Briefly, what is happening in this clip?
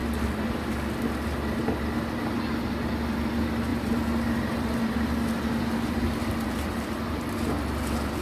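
Laptop packaging being handled: a few sharp clicks and knocks from the moulded pulp tray and plastic wrap, over a steady low drone.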